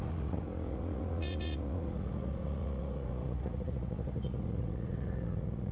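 Motorcycle engines running at low speed in slow town traffic, with a brief vehicle horn honk about one and a half seconds in.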